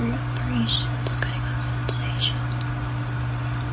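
A woman's voice murmuring very softly in the first second, followed by a quiet pause with a few faint clicks over a steady low hum.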